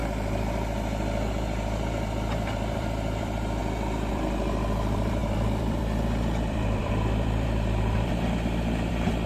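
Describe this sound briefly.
Diesel engines of a JCB 3DX backhoe loader and a Massey Ferguson tractor running steadily.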